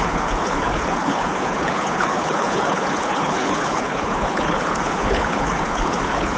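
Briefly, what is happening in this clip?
Shallow river current flowing steadily close to the microphone.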